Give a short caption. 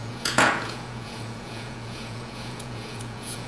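Scattered small clicks and taps of fingers and a small screwdriver on a tablet's plastic case, ribbon cables and circuit board.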